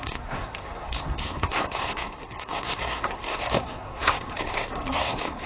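18 mm ratchet wrench clicking in short, irregular runs as it is swung back and forth, running the top nut down on a coilover strut's shock shaft.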